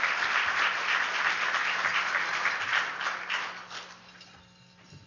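Audience applauding at the end of a talk, the clapping thinning out and fading away about four seconds in.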